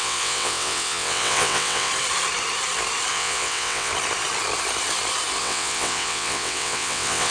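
Zeeksaw battery-powered mini chainsaw running and cutting through wood with its sharp chain: a loud, steady buzz that starts abruptly and holds level throughout.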